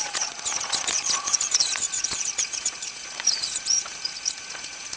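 Knife cutting set gelatin and tapping on a plastic cutting board in scattered short clicks, under a constant chatter of quick, high, squeaky chirps that bend in pitch.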